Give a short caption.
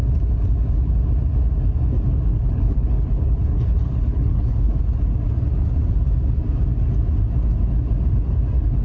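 Car cabin noise while driving: a steady low rumble of engine and tyres on the road.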